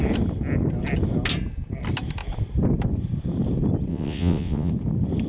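Wind buffeting the microphone over the rumble of a bakkie moving along a bush track, with a few sharp clicks and knocks in the first half.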